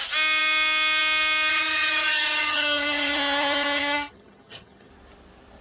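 Cordless drill running under load in plywood flooring: a rough start, then a steady whine for about four seconds that drops slightly in pitch partway through, stopping abruptly. A single click follows about half a second later.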